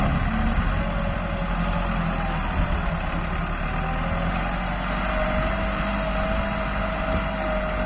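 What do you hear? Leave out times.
Massey Ferguson 375 tractor's diesel engine running steadily under load while pulling a seven-tine chisel cultivator through dry soil.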